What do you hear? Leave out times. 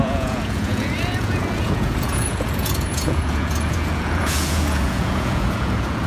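Road traffic on a busy city avenue.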